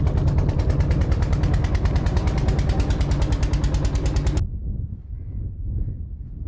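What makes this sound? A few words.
engine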